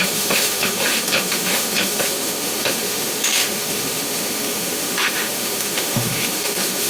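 Food frying in oil in a non-stick pan, stirred with a spatula: a steady sizzling hiss with scattered clicks and scrapes of the spatula on the pan, and sharper knocks about three and five seconds in.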